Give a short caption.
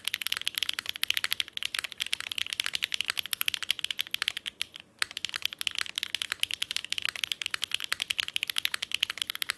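Continuous fast typing on a Daring Run Flip6p custom mechanical keyboard (a 60% board with numpad, gasket-mounted on a polycarbonate plate): a dense stream of key clacks.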